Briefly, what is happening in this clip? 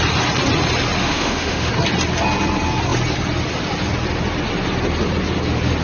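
Automatic template sewing machine with a JUKI lockstitch head running steadily, stitching a curved seam along a clamped template.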